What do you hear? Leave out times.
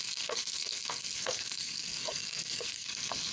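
Sliced onions and garlic sizzling in hot oil in a pan, a steady hiss.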